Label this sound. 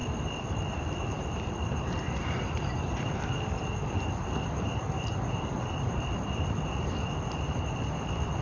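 cricket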